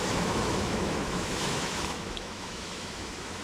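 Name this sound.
waves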